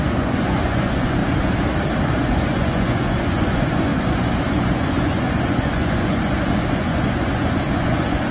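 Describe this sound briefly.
Water pouring over a concrete dam spillway and weir gates into a churning pool below: a steady rush of whitewater.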